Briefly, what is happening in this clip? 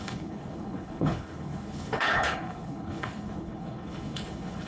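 Handling noises at a wooden desk while spilled water is wiped up with a cloth.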